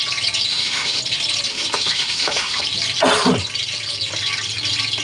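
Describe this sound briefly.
Light handling noises as food pieces are tossed and pressed in flour in a stainless steel tray.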